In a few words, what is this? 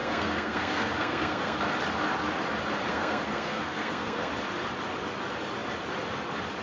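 tractor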